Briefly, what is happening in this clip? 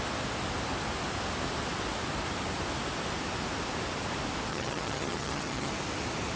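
Steady rush of a tiered mountain waterfall, its water cascading down rock steps into the gorge stream as an even, unbroken wash of noise.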